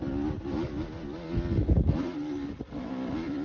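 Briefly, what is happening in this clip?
Enduro dirt bike engine revving up and down under throttle as it climbs a rocky trail, with knocks from the rough ground.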